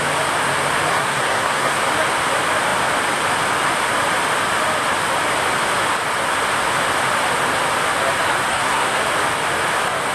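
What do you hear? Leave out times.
Heavy rain pouring down steadily onto a concrete platform and track ballast, a dense even hiss that does not change.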